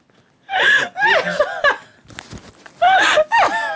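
High-pitched laughter in two bouts of short bursts, about a second in and again near the end, with a pause between.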